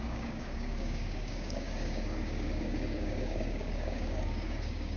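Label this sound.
vehicle engine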